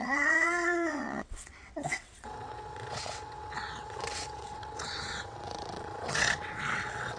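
A cat meows once, a long rising-then-falling call lasting over a second, complaining about its empty food bowl. After a cut, a handheld electric massager hums steadily with a few brief noises over it.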